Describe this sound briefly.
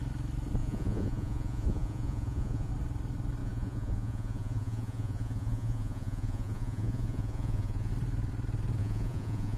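Motorcycle engine running steadily under way, heard from on the rider's own bike.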